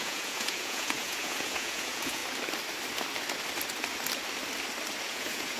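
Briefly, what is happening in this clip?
Steady patter of rain falling on forest foliage, with many small drips landing at random.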